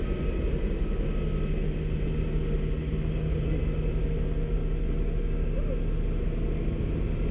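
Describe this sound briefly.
Bell 47 helicopter running on the ground, its piston engine and main rotor giving a loud, steady drone heard from inside the doorless cabin.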